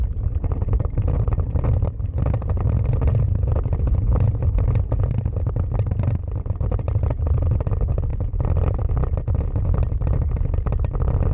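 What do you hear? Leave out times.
Honda Pioneer 500 side-by-side's single-cylinder engine running steadily under way, with a low rumble and frequent rattles and knocks from the chassis over rough dirt.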